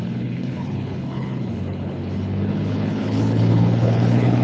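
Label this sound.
tank engine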